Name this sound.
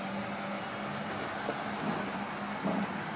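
background noise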